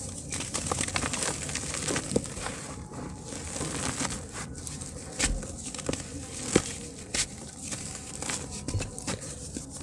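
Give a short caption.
Hands squeezing and crumbling lumps of soft dirt, giving irregular crunches and cracks with the patter of crumbs falling onto a heap of dirt.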